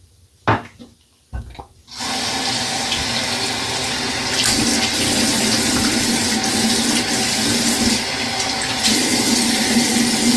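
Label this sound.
water tap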